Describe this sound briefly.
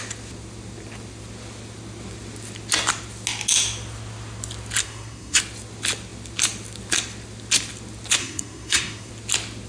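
Small plastic slime and clay containers being handled and opened by hand: sharp clicks and plastic crinkling.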